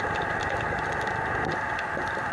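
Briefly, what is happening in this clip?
Underwater ambience of a coral reef: a steady hiss with scattered sharp clicks and crackles.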